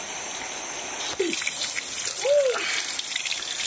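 Water running and splashing from a bamboo pipe onto the ground, starting about a second in, with two short rising-then-falling hums over it.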